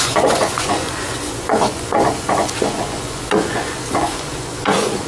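Light knocks and clicks, about eight of them at irregular spacing, from a wooden spoon and cooking pan being handled at the stove.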